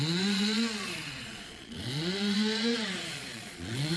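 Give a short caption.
Gasoline chainsaw cutting into a tree stump, its engine revving up and dropping back over and over.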